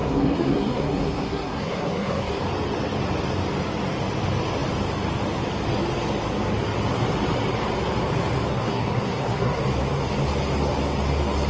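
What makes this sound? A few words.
floatplane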